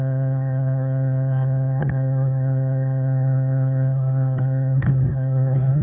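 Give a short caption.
Loud, steady electrical hum with a ladder of overtones, unchanging throughout. A few sharp clicks stand out over it.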